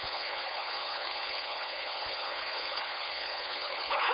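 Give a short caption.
Shallow river water flowing steadily over the riverbed.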